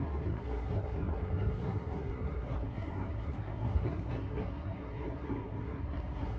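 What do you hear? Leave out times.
Diesel railcar running on the track. The engine climbs in pitch under power.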